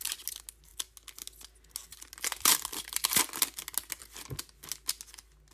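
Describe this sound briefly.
Foil wrapper of a 2018-19 Select basketball card pack crinkling and tearing as it is opened by hand.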